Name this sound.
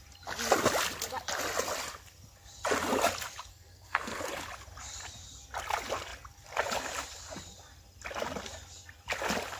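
water splashing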